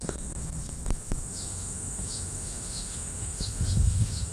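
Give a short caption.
A steady, high-pitched drone of insects.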